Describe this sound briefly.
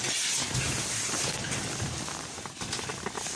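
Clumber spaniels' paws and footsteps crunching and pattering irregularly on packed snow as the dogs scramble about.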